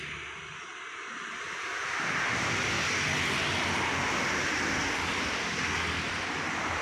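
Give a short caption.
Road traffic of motor scooters and the occasional car passing close by.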